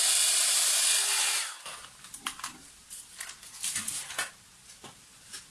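Hair dryer on its cold setting blowing air, a steady rush with a faint whine, that cuts off just under one and a half seconds in; a few light clicks and taps follow.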